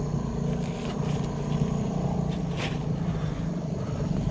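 A motor running steadily with a low, even hum, with a few faint ticks over it.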